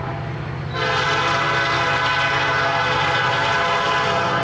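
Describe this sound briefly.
An EMD SD35 diesel-electric locomotive approaches with its freight train: a rumble that builds steadily.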